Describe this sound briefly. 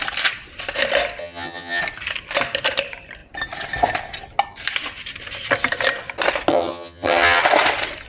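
Dishes and cutlery clinking and clattering in irregular knocks while breakfast is set out.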